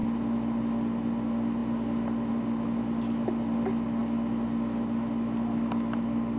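Steady low mechanical hum of a running household appliance, a constant drone with no change in pitch, with a few faint soft clicks.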